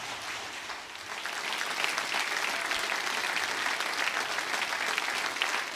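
Audience applauding a concert band, the clapping starting thin and swelling to a full, steady applause about one and a half seconds in.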